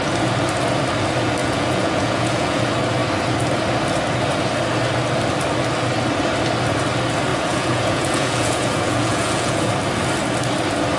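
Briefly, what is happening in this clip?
Flat dumplings sizzling in oil in a frying pan, with small crackles and pops, over a steady mechanical hum.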